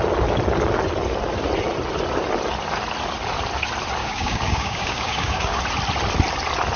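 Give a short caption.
Steady wash of shallow water rippling and trickling across a glass rooftop pool.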